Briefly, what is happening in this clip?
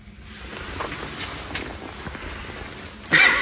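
A dog getting down off a bed and moving about.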